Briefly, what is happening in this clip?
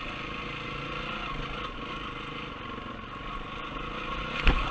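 Enduro dirt bike engine running under changing throttle while riding, its pitch rising and falling as the rider rolls on and off the gas.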